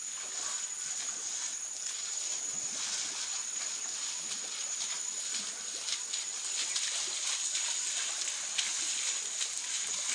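African forest elephants' feet sloshing and splashing through shallow muddy water, many short squelches and splashes, growing louder and more frequent after the middle. A steady high-pitched whine runs underneath.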